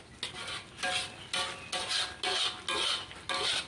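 A spatula scraping and stirring thick fish-innard curry paste around a large metal wok, in repeated strokes about two a second, each with a faint metallic ring. The curry is being reduced down.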